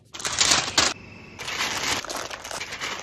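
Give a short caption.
Paper and plastic packaging crinkling and rustling as orders are packed by hand.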